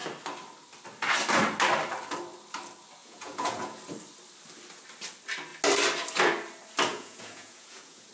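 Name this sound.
honey extractor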